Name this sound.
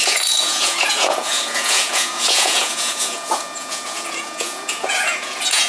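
shop tools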